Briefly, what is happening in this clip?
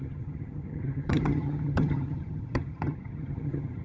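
Aerial firework shells bursting overhead: about a dozen sharp bangs, several coming in quick pairs, over a steady low rumble.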